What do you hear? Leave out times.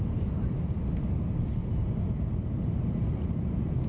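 Rolls-Royce Trent XWB-84 turbofan engines of an Airbus A350-900 running at takeoff thrust, heard from inside the cabin over the wing as the aircraft lifts off and climbs.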